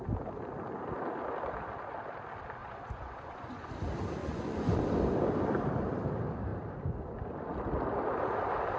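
Mediterranean sea waves washing in and out over a pebble beach, a steady surf that swells about halfway through and again near the end.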